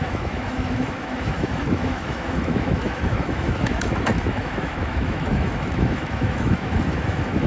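Wind buffeting the microphone of a moving bicycle, a steady gusty low rumble, with two short sharp clicks about three and a half seconds in.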